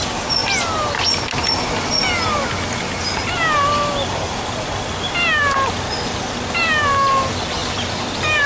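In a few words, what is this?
cat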